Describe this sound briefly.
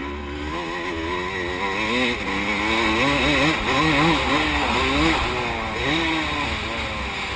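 Motocross dirt bike engine under hard riding, its pitch rising and dropping over and over as the throttle opens and shuts through the corners and straights.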